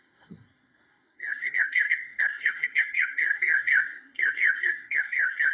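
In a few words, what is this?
bird caller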